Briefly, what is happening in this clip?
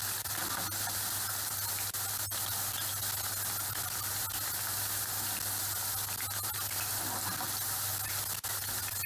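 Cubed potatoes sizzling steadily as they sauté in oil in a frying pan, with a spatula stirring and turning them a few times.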